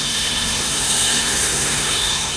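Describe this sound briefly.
N-gauge model of a JR Kyushu 415 series train running on the track.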